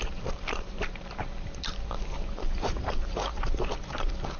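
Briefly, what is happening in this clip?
Close-miked chewing of a mouthful of smoked pork belly: a steady, irregular run of small wet clicks and crunches.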